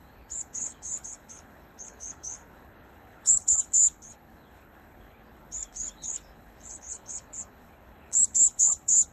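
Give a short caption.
Varied tit nestling calling: very high-pitched chirps in quick runs of three to six notes.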